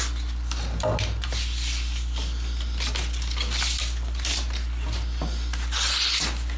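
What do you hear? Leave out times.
Knife blade scraping along a black ash splint over a leather knee pad, in a run of scraping strokes of uneven length.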